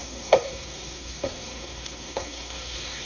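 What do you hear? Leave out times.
Shrimp frying in melted butter, a steady sizzle, while a wooden spatula stirs them, tapping and scraping against the pan at irregular moments, about twenty knocks in all.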